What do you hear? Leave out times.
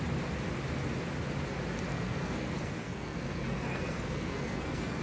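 Heavy rain falling on the water of an outdoor swimming pool and its deck, a steady even hiss.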